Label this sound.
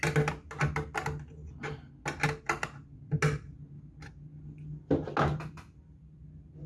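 wrench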